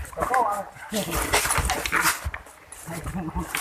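Soft, irregular footfalls and brushing of leaves as someone walks down a dirt forest trail, with a faint voice now and then.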